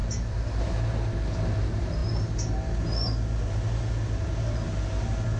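Steady low rumble and drone aboard a sailing catamaran under way through choppy waves, with a few brief faint high squeaks.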